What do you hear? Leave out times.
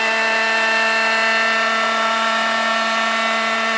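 Petrol-engined radio-controlled scale Robinson R22 helicopter (Vario) running at a steady pitch with its rotors turning. It grows fainter as it flies off.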